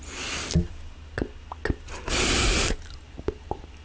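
Close-miked mouth sounds: scattered wet clicks and pops. There is a breathy hiss near the start and a louder hiss of about half a second just over two seconds in.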